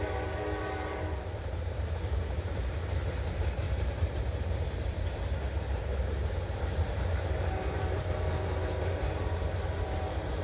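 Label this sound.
freight train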